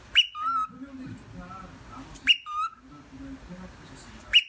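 Cockatiel whistling the same two-part call three times, about two seconds apart: a quick rising whistle, then a shorter, lower note.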